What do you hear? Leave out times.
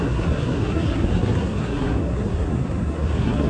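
Steady low wind rumble on the microphone out on open water, with no distinct events.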